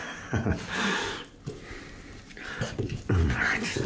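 French bulldog making short, sudden excited play vocalizations: snorting grunts and growly yelps, several about half a second in and a longer run from about three seconds in.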